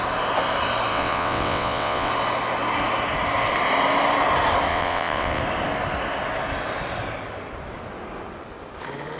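Cummins diesel Ram 2500 pickup climbing a snowy hill under power, engine running hard and tyres spinning and throwing snow, loudest about halfway through. It fades away from about three-quarters of the way in as the truck pulls off up the trail.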